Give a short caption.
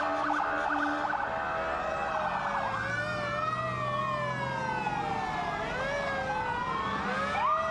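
Several fire truck sirens sounding at once as the trucks pass: overlapping wails that sweep slowly up and down, mixed with faster warbling sirens, over the low rumble of truck engines.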